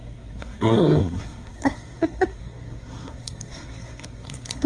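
A small terrier-poodle mix dog gives one short, low growling grumble about a second in, demanding attention, followed by a few short sharp clicks.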